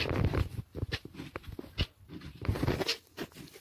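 A small Shih Tzu–Maltese dog crunching and chewing dry kibble: irregular crunches and sharp clicks of the teeth, loudest about half a second in and again just before three seconds in.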